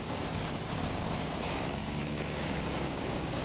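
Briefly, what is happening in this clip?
Honda four-stroke brush cutter with a single nylon trimmer line, running at high revs while cutting grass.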